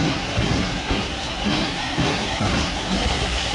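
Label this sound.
train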